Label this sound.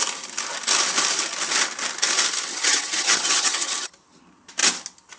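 paper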